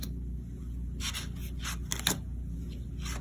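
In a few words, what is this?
playing cards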